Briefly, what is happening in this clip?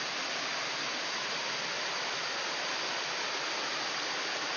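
Small waterfall cascades spilling over limestone terraces, giving a steady, even rush of water. A thin, steady high-pitched tone sits over the water.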